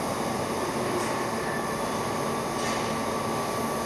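Trumpf flatbed laser cutting machine cutting sheet metal: a steady hiss of the cutting process and running machine, with a faint steady high tone.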